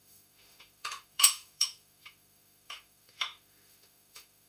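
A small steel wrench clicking and tapping against the air fitting of a Husky 3-inch pneumatic cutoff tool as the fitting is loosened. There are about eight light, irregular metal clicks, the loudest about one and a half seconds in.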